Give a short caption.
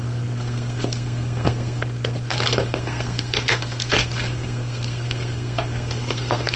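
Packaging of a small cardboard box being handled and opened by hand: the seal peeled and the inner box slid out of its sleeve, giving scattered crinkles and scrapes.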